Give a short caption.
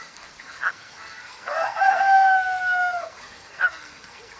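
Birds calling.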